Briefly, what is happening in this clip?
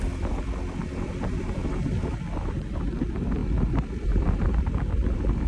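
Wind buffeting the microphone of a motor scooter at road speed, a steady low rumble with the engine running underneath.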